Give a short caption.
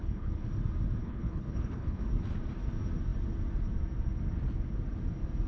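Steady drone of ship machinery on a harbour: a dense low rumble with a few constant hum tones and a faint steady high whine, unchanging throughout.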